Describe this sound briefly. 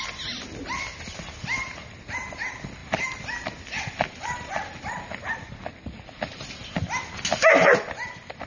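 A dog barking and yipping repeatedly in short rising calls.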